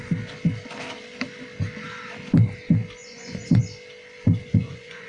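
A ballpoint pen knocking and writing on paper laid on a table: about ten dull, irregularly spaced taps. A steady electrical hum runs underneath.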